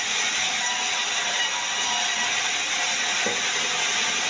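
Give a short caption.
Large vertical band-saw mill ripping a log into boards as it is pushed through the blade: a loud, steady, hissing whine that does not let up.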